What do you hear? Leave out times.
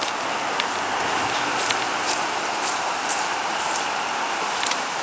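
A car passing on the street.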